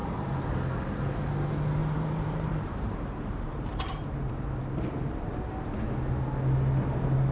Berlin: Vermessungspunkt Friedelstraße / Maybachufer - Klangvermessung Kreuzkölln ::: 06.12.2011 ::: 15:41
Berlin, Germany, 6 December 2011, 15:41